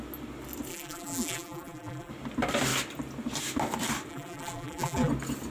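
Sliced onions, coriander and flour being mixed with a little water in a plastic bowl for pakora batter: a few short wet stirring sounds, the sharpest a click about three and a half seconds in.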